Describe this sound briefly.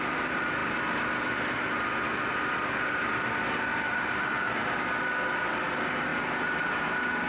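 Micro-hydro turbine and generator running steadily: a constant loud mechanical din with a steady high whine and a lower hum that do not change.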